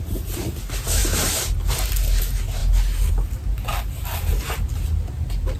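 Soft rustling and swishing as a hardcover book is picked up and opened and its paper pages are turned, several brushes in a row, over a low room hum.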